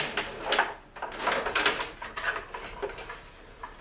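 A wooden cabinet holding a power converter being handled against wall framing: a string of light knocks, clicks and scrapes, irregularly spaced.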